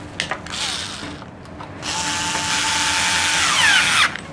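Two sharp clicks as the metal faceplate is set onto the lock body, then a small cordless electric screwdriver runs for about two seconds driving in the faceplate screw, its whine falling away as it stops.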